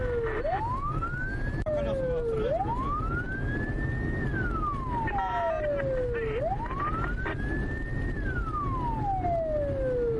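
Police car siren wailing, rising and falling slowly in pitch about once every four seconds, over a steady rumble of engine and road noise.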